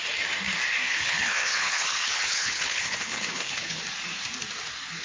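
HO scale model diesel locomotive running along sectional track: a steady whirring rattle full of rapid fine clicks, loudest as it passes close, then slowly fading.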